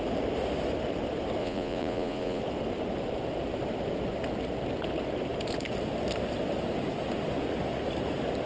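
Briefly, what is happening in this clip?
A mountain stream rushing steadily over rocks and riffles.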